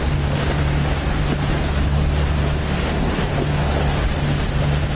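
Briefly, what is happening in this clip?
Sportfishing boat's engines running steadily at cruising speed, a deep low drone under the rushing hiss of the churning wake.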